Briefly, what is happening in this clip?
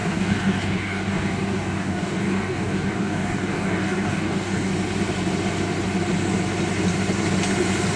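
Crawler bulldozer's diesel engine running steadily while it works soil with its blade, growing gradually louder.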